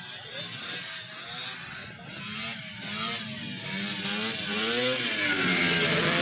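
Vintage two-stroke snowmobiles racing at full throttle down a drag track, the engine pitch wavering up and down. It swells to a loud rushing sound as a sled passes close, then cuts off suddenly near the end.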